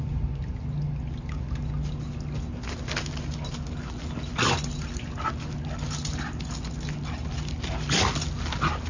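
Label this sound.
dog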